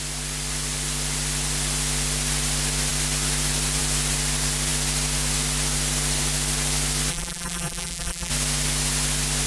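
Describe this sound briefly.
Steady hiss with a low electrical mains hum from the recording.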